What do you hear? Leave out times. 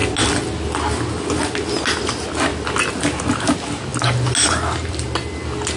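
Metal spoon clinking and scraping against a glass bowl as it digs into a hard frozen dessert, in irregular sharp clicks.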